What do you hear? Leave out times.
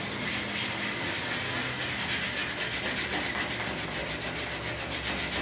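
Sandpaper rubbed by hand over a wooden board in quick back-and-forth strokes.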